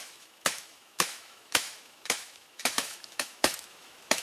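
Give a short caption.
Axe chopping into a felled sapling trunk lying on the ground.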